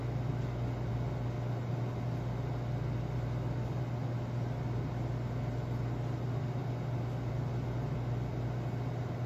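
Steady low machinery hum with an even airy hiss, the constant running of a commercial kitchen's fans and equipment.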